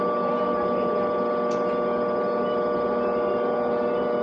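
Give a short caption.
Steady electrical hum from a Hill-Rom TotalCare hospital bed's machinery, holding several constant tones at an even level, with a couple of faint clicks.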